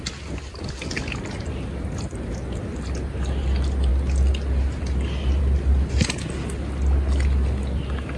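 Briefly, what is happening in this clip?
Hands squelching and sloshing through soft wet mud, groping for snakehead fish buried in it, with two sharp wet snaps.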